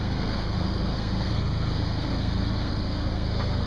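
A small motor running steadily with a low, even hum, with wind noise on the microphone.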